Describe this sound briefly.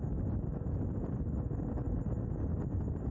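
Suzuki GSX-R750 motorcycle cruising at road speed: a steady, loud rush of wind buffeting the camera's microphone, with the engine running underneath.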